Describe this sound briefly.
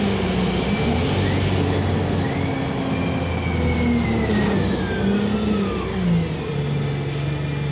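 Interior of a Wright StreetLite single-deck bus: diesel engine and drivetrain.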